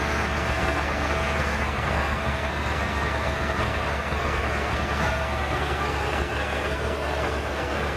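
Trabant at steady motorway cruising speed, heard from inside the cabin: an even engine drone mixed with wind and road noise, holding steady throughout.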